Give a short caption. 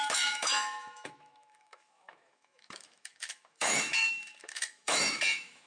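Gunshots in a cowboy action shooting stage, each answered by the ring of hit steel targets.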